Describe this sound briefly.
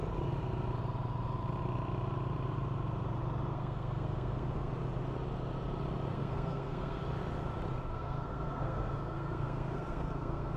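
Motorcycle engine running steadily at an even cruising speed, with road noise.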